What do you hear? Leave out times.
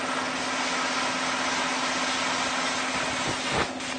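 Air plasma cutter cutting a steel flat bar: a loud, steady hiss under a steady hum.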